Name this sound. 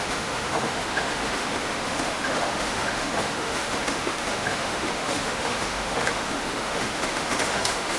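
rain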